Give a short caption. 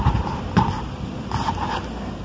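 Pages of a hardcover book being leafed through by hand: paper rustling, with a few soft, irregular taps and bumps from handling the book.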